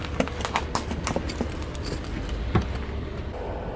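Plastic disposable lighters cracking and popping one after another under a car tyre: a quick run of sharp snaps over about three seconds, the loudest near a second in and near the end of the run.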